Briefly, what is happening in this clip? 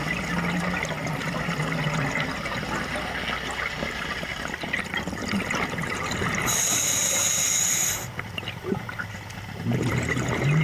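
Scuba diver breathing through a regulator underwater.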